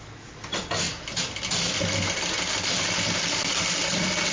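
Industrial sewing machine stitching a fabric tab onto the end of a zipper. After a second or so of quiet handling with a few clicks, it starts up and runs steadily, growing a little louder.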